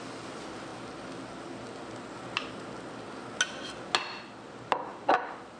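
Noodles sizzling steadily in a wok, then from about two seconds in, about eight sharp clanks of a metal spatula knocking and scraping against the wok, some with a brief metallic ring.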